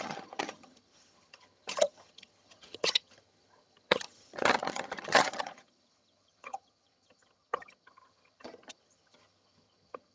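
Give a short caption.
Moulded blocks of ice clinking and rattling against each other in a plastic container.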